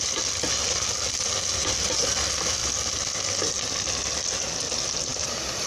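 Sliced onions and green chillies sizzling in hot oil in an earthenware pot, with a spoon scraping and knocking now and then as the mixture is stirred. The sizzle eases off a little near the end.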